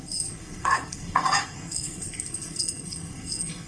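A few soft handling noises, then butter dropped into a hot nonstick frying pan starts to sizzle suddenly near the end.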